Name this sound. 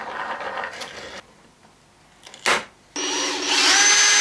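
drill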